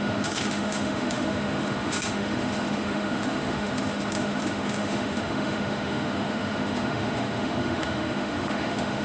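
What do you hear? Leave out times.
Small clicks and taps from food being handled and dropped into a foil loaf pan, over a steady faint room hum.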